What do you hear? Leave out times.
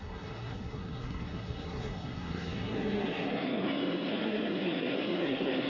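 Airplane in flight.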